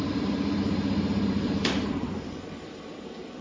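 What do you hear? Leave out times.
Lift traction machine running one trip.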